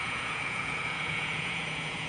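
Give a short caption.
Airbus A320 jet engines at taxi power as the airliner rolls toward the listener: a steady high whine over a low hum, growing slightly louder.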